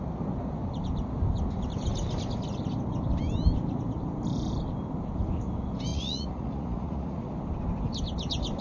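Redpolls calling: a few bursts of rapid, high chattering notes and two rising call notes, over a steady low background rumble.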